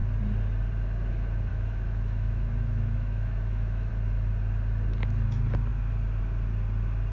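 Steady low mechanical hum at an even level, with a couple of faint ticks about five seconds in.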